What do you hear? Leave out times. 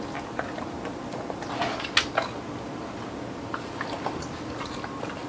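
Siberian husky eating dog cake, picking at and chewing the dried-fruit toppings.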